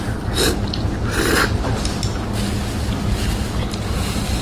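A person eating noodles and a flatbread wrap: a few short, noisy eating sounds in the first two seconds, the loudest about one and a half seconds in, over a steady low room hum.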